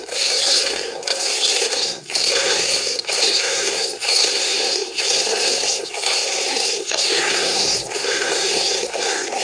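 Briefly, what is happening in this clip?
Goat being milked by hand.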